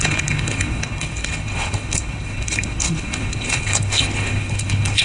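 Clear plastic carrier film being peeled off fresh black vinyl wrap, crinkling and crackling in scattered small bursts, with one sharp click near the end. A low steady hum runs underneath.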